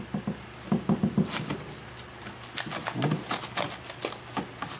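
Irregular crackling and clicking as hands pry the first half of a mold off a skull, with the plastic sheeting around it crinkling.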